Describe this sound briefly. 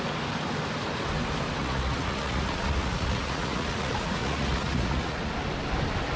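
A small waterfall and creek cascade splashing and running steadily over sandstone rocks into a pool, a close, even rush of water.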